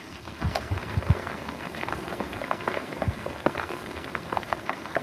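Chicken wings deep-frying in hot oil in a pan: a steady sizzle with many small crackles and pops.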